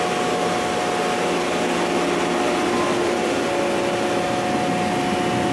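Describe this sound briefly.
Steady whirring hum of a powered-up Mori Seiki NVX5100 CNC vertical machining center, heard at its open electrical cabinet: cooling fans and motors running under a constant electrical hum.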